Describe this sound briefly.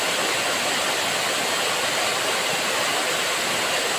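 Waterfall pouring over a rock face into a pool: a steady, unbroken rush of falling water.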